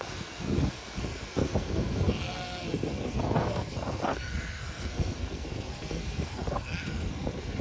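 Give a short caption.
Zwartbles sheep bleating over and over, short wavering calls from several animals.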